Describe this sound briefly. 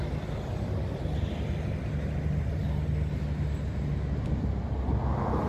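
A motor vehicle engine idling steadily with a low, even rumble.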